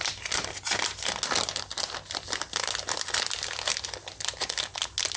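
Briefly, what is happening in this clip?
Plastic parts bag crinkling as it is handled and opened, a dense run of irregular sharp crackles.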